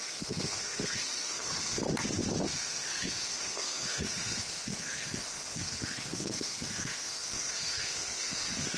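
Outdoor ambience of insects droning steadily in a high, even hiss, with faint short chirps repeating about once or twice a second. A few soft knocks and clicks come through, the loudest about two seconds in.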